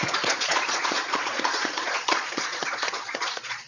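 Congregation applauding, many hands clapping at once, tapering off near the end.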